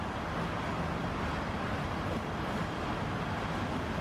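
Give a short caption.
KTM Komuter Class 92 electric multiple unit running into the station and along the platform.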